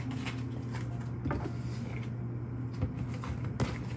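Tarot cards handled on a wooden table: a few faint clicks, one about one and a half seconds in and a sharper one near the end, over a steady low room hum.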